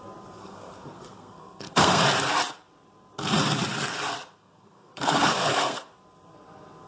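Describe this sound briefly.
Notched trowel scraped through fresh thinset mortar on a wall, combing it into ridges.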